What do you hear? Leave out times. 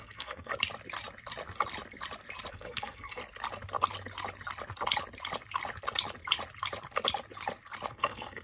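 A dog lapping water from a stainless steel bowl, a steady run of quick wet laps and splashes against the metal.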